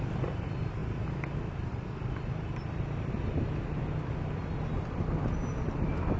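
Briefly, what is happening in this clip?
Motorbike engine running steadily while riding along, mixed with wind and road noise on the microphone.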